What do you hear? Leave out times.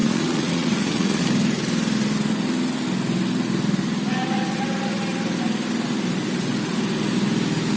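Single-cylinder four-stroke Honda Activa 110cc scooter engine in a homemade go-kart, running steadily at an even speed.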